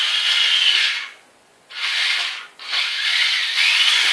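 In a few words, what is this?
RC tank motor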